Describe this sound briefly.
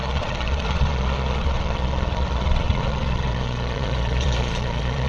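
Kubota 21 hp mini tractor's diesel engine running steadily while it pulls a seed drill through tilled soil.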